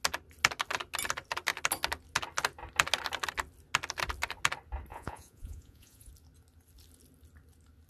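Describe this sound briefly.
Rapid keyboard typing.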